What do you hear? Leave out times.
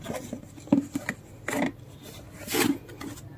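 Hands turning a glossy cardboard box over.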